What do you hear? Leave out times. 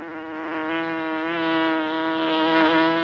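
Honey bees buzzing, in several recordings cut together. First comes a dense, even hum of many bees.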